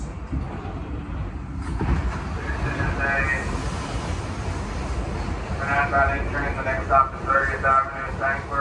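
Subway train pulling out from the far track of an elevated station, its rumble and rail noise building from about one and a half seconds in and running on as it leaves.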